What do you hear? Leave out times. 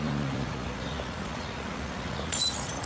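A low, steady drone of held deep notes that shift pitch a couple of times.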